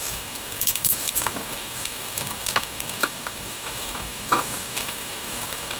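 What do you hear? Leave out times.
Scattered clicks, taps and light scrapes of a wood block and tools being handled on a workbench.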